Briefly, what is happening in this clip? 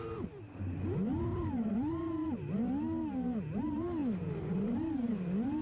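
FPV racing quadcopter's brushless motors and propellers whining, heard from on board, the pitch rising and falling with each throttle change.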